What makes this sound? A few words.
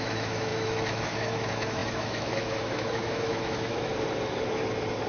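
snowmobile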